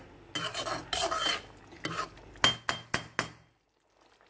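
A metal spoon stirring and scraping chicken karahi gravy in a metal karahi, with a quick run of sharp clinks of spoon on pan about three seconds in. The sound then cuts out to near silence.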